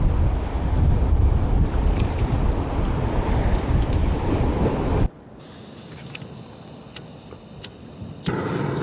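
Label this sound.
wind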